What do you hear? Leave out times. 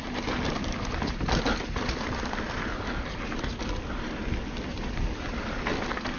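Giant Trance full-suspension mountain bike rolling fast down a dirt trail: a steady rumble of knobby tyres on dirt with frequent clatter and knocks from the bike jolting over roots and bumps.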